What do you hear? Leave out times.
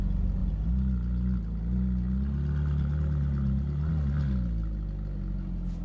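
Ferrari 458 Italia's V8 running at low revs through a Novitec Rosso aftermarket exhaust, loud and steady. Its pitch rises and falls a little with light throttle as the car moves slowly.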